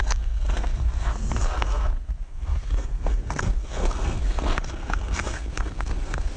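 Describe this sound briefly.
Hockey skates scraping and cutting across rough outdoor pond ice while the skater carries the puck in on the stick, with frequent sharp clicks. A heavy low rumble of wind on the microphone runs underneath.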